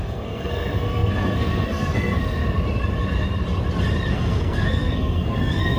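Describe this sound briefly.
Metra bilevel commuter cars rolling past at the platform: a steady low rumble of steel wheels on rail, with short, repeated high-pitched squeals over it.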